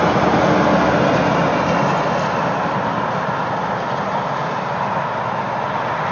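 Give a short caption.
Steady road traffic noise: tyres and engines of vehicles passing on the highway, swelling slightly as vehicles go by.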